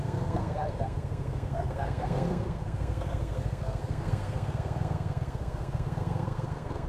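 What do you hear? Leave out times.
Loud, steady low exhaust rumble of a Yamaha motorcycle fitted with an open pipe, its engine running at low revs.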